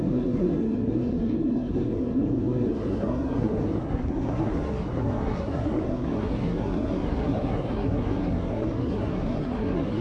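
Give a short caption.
Outboard motor pushing a small Osprey boat along at speed, a steady drone under the rush of wind and water.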